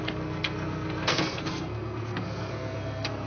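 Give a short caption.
Backhoe loader's diesel engine running steadily under load while the backhoe digs, with a whine that rises and falls as the hydraulics work the boom and bucket. Several sharp clanks from the bucket and linkage are scattered through it.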